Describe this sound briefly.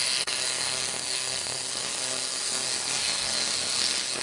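AC TIG welding arc on aluminum buzzing steadily as a bead is run around a round boss welded into a plate.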